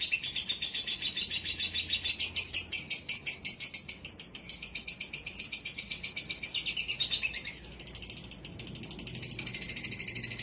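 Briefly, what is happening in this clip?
A male lovebird chatters in a long, shrill, rapid-fire trill: the 'ngekek' of a bird that has gone 'konslet', a state of heightened breeding arousal.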